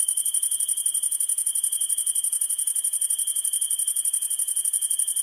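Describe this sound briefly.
Summer night insect chorus of crickets trilling without a break: one very high, steady trill over a lower one that swells and fades slightly.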